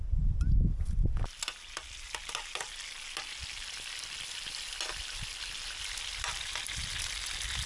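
Wind buffeting the microphone, then from about one and a half seconds in food frying in a pan: a steady sizzle with scattered sharp pops and crackles.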